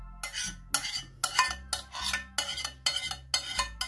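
A utensil scraping and knocking against a glass baking dish in repeated short strokes, a couple a second, starting about half a second in, as béchamel sauce is spread over broccoli.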